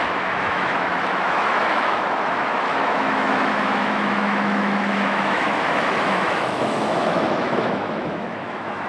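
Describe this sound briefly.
Freeway traffic passing close by: a loud, steady rush of tyres and engines that swells and eases as vehicles go by.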